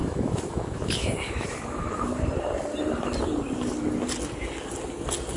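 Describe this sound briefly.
Car traffic in a busy parking lot with a steady low rumble, heard through a phone microphone with wind and handling knocks.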